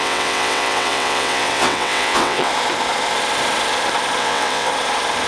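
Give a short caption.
Indesit washing machine running, a steady mechanical hum with its drum turning.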